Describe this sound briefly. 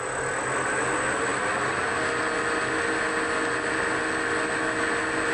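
A Monarch 10EE lathe's AC motor, run from a Huanyang GT variable frequency drive, spins up, runs steadily.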